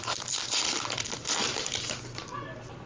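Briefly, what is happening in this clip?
A foil trading-card pack being torn open.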